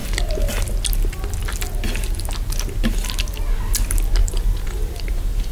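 Close-miked mouth sounds of chewing a mouthful of vegetable biryani with creamy kofta gravy: many short wet clicks and smacks. Fingers squish as they mix rice into the gravy on the plate.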